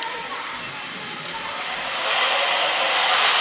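Electric motor and propeller of a small indoor RC plane in flight, a whirring hiss with a thin high whine. It grows louder about halfway through as the plane comes close.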